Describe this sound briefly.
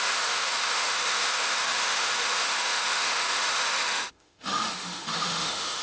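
Small electric motor of a homemade cotton candy machine running steadily at high speed with a whirring hiss, spinning its head while melted sugar syrup is poured on and spun into floss.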